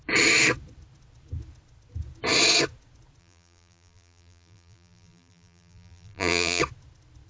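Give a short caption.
Barn owlets giving short, raspy hissing calls: the 'snoring' food-begging call of barn owl chicks.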